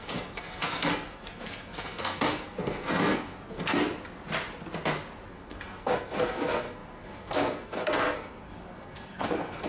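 Paint tubes and tools knocking and clattering as a hand rummages through the trays of a red plastic cantilever toolbox: an irregular run of sharp knocks and rattles, the loudest about three seconds in.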